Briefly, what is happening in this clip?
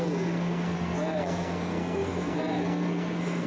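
City street background noise with a steady low hum and distant, indistinct voices.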